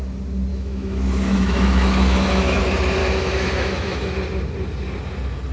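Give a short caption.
An engine passing by.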